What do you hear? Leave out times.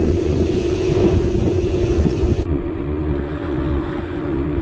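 Sailing yacht motoring with its engine running at a steady drone, with wind buffeting the microphone.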